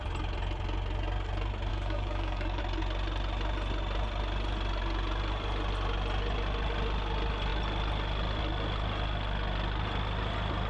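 Massey Ferguson 275 tractor's diesel engine running steadily, with a faint steady high whine above the engine note.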